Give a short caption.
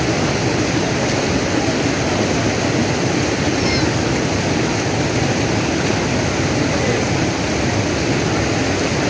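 Shallow mountain stream rushing steadily over rocks and small rapids.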